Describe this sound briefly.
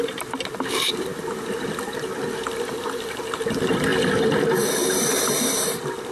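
Scuba regulator breathing underwater.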